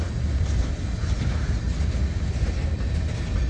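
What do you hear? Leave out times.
Freight train cars, boxcars and tank cars, rolling past on the rails: a steady low rumble of wheels on track with scattered clicks and clanks.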